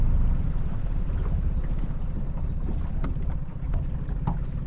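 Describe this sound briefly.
Small outboard motor running steadily on an aluminium dinghy, a low rumble throughout.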